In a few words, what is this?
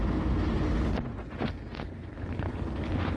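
footsteps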